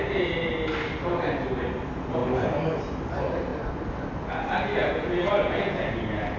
嘉天宮, Sanchong Dist., New Taipei City - In front of the temple
In front of the temple, Traffic Sound
Sony Hi-MD MZ-RH1 +Sony ECM-MS907
New Taipei City, Taiwan, 10 February 2012, ~13:00